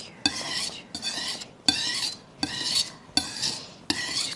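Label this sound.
knife sharpening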